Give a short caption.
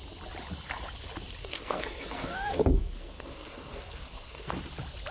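Kayak being paddled: paddle strokes with water dripping and splashing.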